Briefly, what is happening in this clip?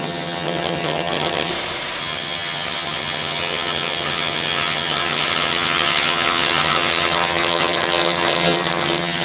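Rotating polyethylene brushes of an automatic rollover car wash scrubbing across a foam-covered windscreen, heard from inside the car.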